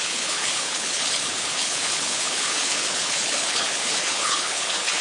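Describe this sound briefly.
Heavy thunderstorm rain pouring onto pavement and a terrace roof, a dense steady hiss.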